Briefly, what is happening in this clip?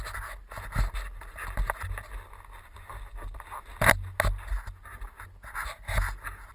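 Irregular scraping, clicking and knocking from a mountain bike and its rider moving close to a helmet-mounted camera on a dirt trail, over a low rumble.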